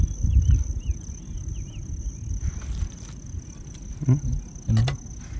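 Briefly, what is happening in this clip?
A cricket trilling on one steady high note, over low rumbling noise.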